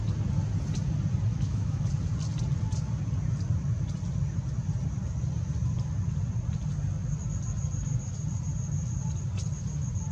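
Outdoor background noise: a steady low rumble with a high, steady buzz that grows louder about two-thirds of the way through, and a few faint scattered clicks.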